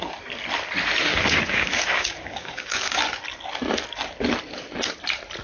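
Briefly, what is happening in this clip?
Two people biting into and chewing crisp fried jalebi (jilapi) close to the microphone: an irregular run of sharp crunches and chewing sounds.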